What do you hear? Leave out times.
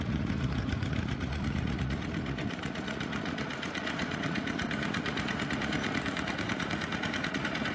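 Single-cylinder diesel engine of a Kubota two-wheel walking tractor running steadily under load as it hauls a loaded trailer through deep mud.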